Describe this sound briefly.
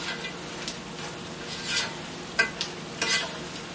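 Metal tongs tossing spinach and chicken in a cast-iron skillet, clinking against the pan about half a dozen times over a faint steady sizzle.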